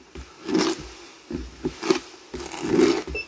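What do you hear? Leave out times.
Homemade sand tumbler turning: a plastic tub spun by a small DC motor.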